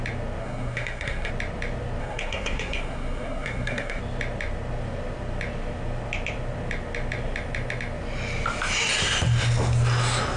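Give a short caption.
Typing on a computer keyboard: short bursts of rapid key clicks with pauses between them.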